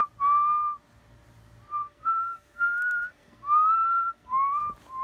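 A person whistling a slow tune: eight held notes near the same pitch, some short and some long, gently rising and falling, with short gaps between them.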